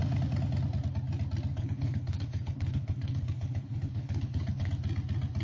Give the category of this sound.
Sound effects > Vehicles